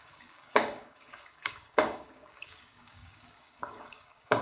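Wooden spatula stirring a thick curry of beef liver pieces in a wok: about five short knocks and scrapes against the pan, with wet sounds from the gravy.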